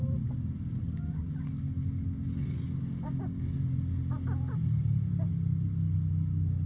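Backyard hens clucking in short runs of quick notes, a few times, over a steady low hum that is the loudest thing throughout.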